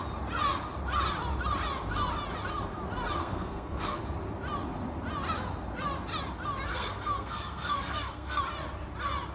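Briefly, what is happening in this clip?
A flock of gulls calling without pause, many harsh cries overlapping one another.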